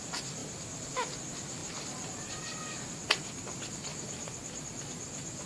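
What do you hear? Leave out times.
Newborn puppies nursing at their mother.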